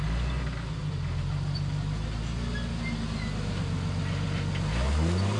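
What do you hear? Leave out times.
Jeep rock crawler's engine running low.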